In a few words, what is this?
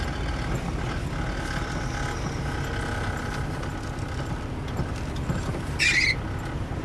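truck engine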